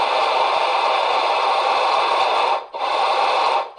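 Steam-locomotive boiler blowdown effect from an ESU LokSound 5 sound decoder, played through the model locomotive's loudspeaker: a loud hiss of escaping steam that breaks off near three seconds in, comes back for about a second, and starts again near the end.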